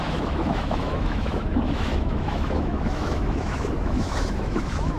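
Wind buffeting the microphone over a steady wash of sea surf on a beach, with a low rumble and gusts that come and go.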